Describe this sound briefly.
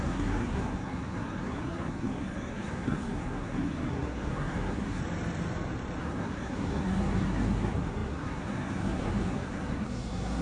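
Four-wheel-drive engines working at low speed on a rough dirt track. First a Mitsubishi Pajero passes close with a deep steady drone.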